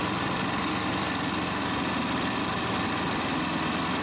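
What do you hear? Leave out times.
Pasquali SB30 two-wheel walking tractor's engine running steadily as the tractor drives along.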